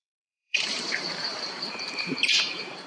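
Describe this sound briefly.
Forest ambience: a steady high-pitched insect drone.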